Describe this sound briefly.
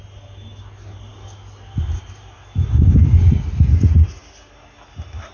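Low, dull rumbling handling noise as the hand holding the recording phone shifts while turning a small hard-plastic toy figure.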